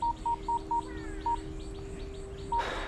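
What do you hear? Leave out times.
Mobile phone keypad beeping as a number is dialled.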